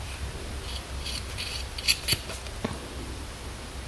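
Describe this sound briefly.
Scissors snipping through macrame cords.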